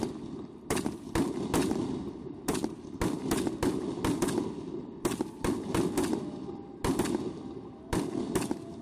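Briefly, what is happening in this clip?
Russian Pyrotechnics 'Gardens of Semiramis' RC885 fireworks cake (150 shots, 1.2-inch calibre) firing shot after shot in rapid succession, with bursts overhead.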